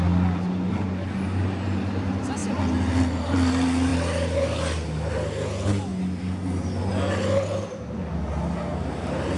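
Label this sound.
race truck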